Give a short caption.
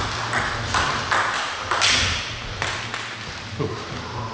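Table tennis rallies: the ball clicking back and forth off the rackets and the table in quick, even succession, in runs broken by short pauses between points.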